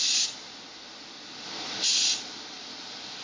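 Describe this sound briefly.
A few short hissing bursts.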